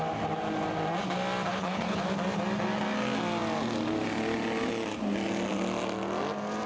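Autocross race cars' engines revving hard on a dirt track, several at once, the revs repeatedly climbing and dropping.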